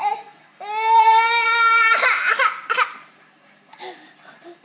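A toddler crying: a long wail about a second in, a ragged sobbing breath after it, then a second wail starting near the end.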